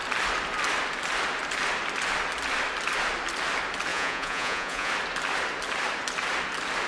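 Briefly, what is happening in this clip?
A large concert-hall audience applauding steadily, a dense, even clapping that holds at one level throughout.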